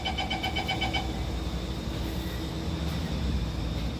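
Rapid door-closing warning beeps, a quick run of short pips for about the first second, over the steady low hum of a stationary Alstom Movia R151 metro train. A clunk near the end as the doors start to slide shut.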